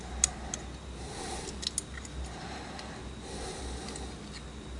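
A few faint, sharp clicks and light taps of small metal and plastic parts being handled as a sheet-metal plate is lifted off the inner housing of a Sony Rolly SEP-10, over a low steady hum.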